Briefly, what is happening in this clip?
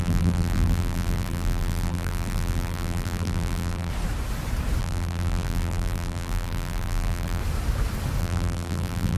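Steady rain falling, a constant hiss, with deep rumbling swells rising and fading several times.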